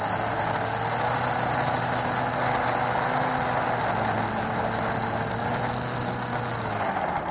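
Onboard camera sound of a HobbyKing Drifter Ultralight foam RC plane rolling on asphalt: a steady rattling rumble from the wheels and airframe, with the faint, slightly wavering whine of its brushless motor. The sound starts to fade out near the end.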